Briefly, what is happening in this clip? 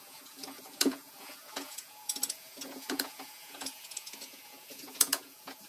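Irregular metallic clicks and knocks from a socket on a long bar working the nuts on a Yamaha Serow 225 cylinder head as it is taken apart.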